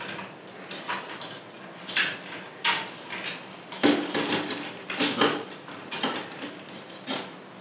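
Plastic joints and parts of a knockoff MiniForce X Max dump-truck robot toy clicking and knocking as it is handled and folded into robot mode, in irregular sharp clicks.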